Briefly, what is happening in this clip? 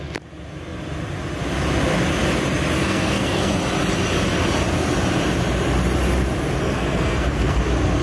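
Heavy diesel trucks passing close by in road traffic: a steady, loud low engine rumble with tyre noise.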